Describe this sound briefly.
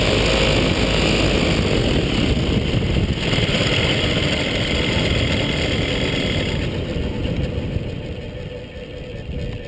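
120cc paramotor engine running steadily as the pilot descends.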